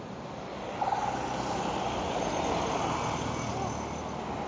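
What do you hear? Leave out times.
Road traffic driving past close by: cars and motorcycles.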